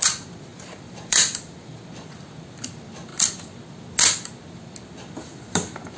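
Compur leaf shutter of an Ica Ideal 246 folding plate camera being cocked and fired by hand: five sharp mechanical clicks spread over several seconds, the second and fourth the loudest.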